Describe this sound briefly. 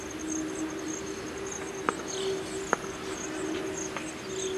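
Insects chirping in a steady, fast-pulsing high trill, over a low steady hum.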